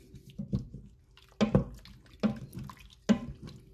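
Wooden spoon stirring thick, wet chili of shredded chicken and beans in a stainless steel pot: a run of irregular squelching strokes, the spoon now and then scraping or knocking the pot. The strongest strokes come about one and a half seconds in and again a little after three seconds.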